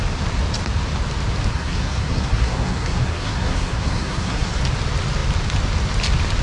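Steady outdoor hiss over an uneven low rumble, with scattered small ticks, the sharpest about half a second in.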